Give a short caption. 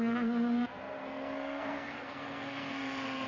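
Peugeot 208 rally car's engine revving hard through corners, the pitch climbing and dropping as it accelerates, shifts and lifts off, with a long falling pitch as it passes close by. Several separate passes follow one another, each breaking off abruptly.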